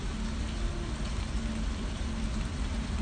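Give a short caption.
Steady, dense crackling hiss like falling rain, with a faint low hum that comes and goes.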